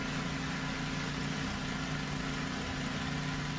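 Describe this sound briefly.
Gasoline snowblower engine running steadily over a steady hiss.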